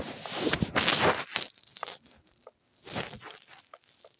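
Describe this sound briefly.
Plush toy fur rubbing and rustling against the microphone as the toy is handled and searched for its mode switch.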